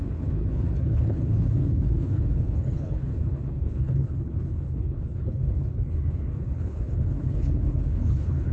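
Steady low rumble of a car's engine and tyres heard from inside the cabin as it moves slowly through traffic.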